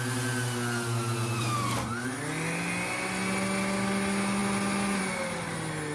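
Hamilton Beach centrifugal juicer's motor running, a little bit loud, as peeled orange pieces are pushed down the chute into the spinning cutter. About one and a half seconds in there is a knock and the motor's pitch drops under the load, then it climbs back and sags slowly again near the end.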